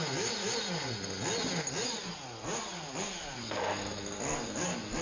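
Kyosho FW-05 nitro RC car's small glow engine running and being revved up and down over and over, about two quick blips a second, with one higher rev a little before three and a half seconds in. The engine is only partly dialed in and is being kept a little rich.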